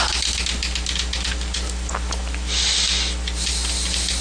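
Light, irregular clicks of computer keys: a quick run about half a second in, then scattered taps, with a brief soft hiss about three seconds in, over a steady low electrical hum.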